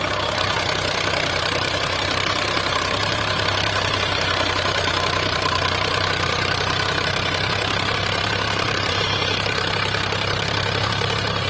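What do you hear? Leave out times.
Diesel engines of a backhoe loader and a Sonalika DI 745 RX tractor running steadily.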